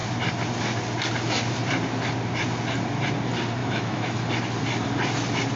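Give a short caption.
A pit bull-type dog panting as it tugs at leafy tree branches, with the leaves rustling and many short crackles from the twigs.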